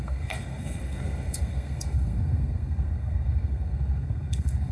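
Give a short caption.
A metal spoon clinks against a glass mug of tea a few times during stirring.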